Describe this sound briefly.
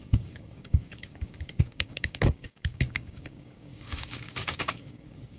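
Kinetic sand being cut and squished.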